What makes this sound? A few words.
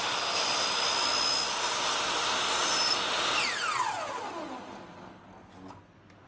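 miter saw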